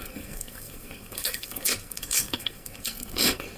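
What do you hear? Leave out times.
Close-miked chewing of fried chicken, with scattered small mouth and finger clicks.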